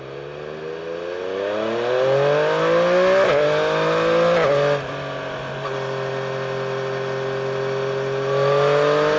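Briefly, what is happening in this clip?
Yamaha Tracer 900's inline three-cylinder engine through a Scorpion exhaust, pulling hard with the revs climbing.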